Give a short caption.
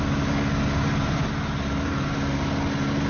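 Ultralight aircraft's engine and propeller running steadily, heard from inside the cockpit, with a few small shifts in pitch and level.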